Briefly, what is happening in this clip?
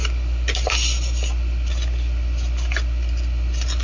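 A sheet of paper being folded and creased by hand: scattered sharp creasing clicks and short crinkles over a steady low hum.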